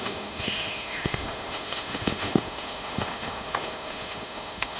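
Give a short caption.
Tropical forest insects buzzing in a steady high-pitched chorus.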